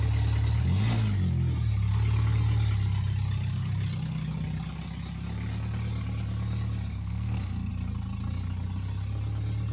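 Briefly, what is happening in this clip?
Race-prepped VW Golf four-cylinder with a big aftermarket cam and only a few inches of exhaust, running loud and lumpy as it is driven slowly. It is blipped several times.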